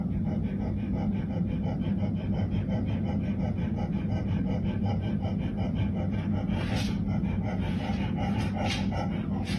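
Rapid, even panting, about five breaths a second, over a steady low hum. A few short rustles come near the end.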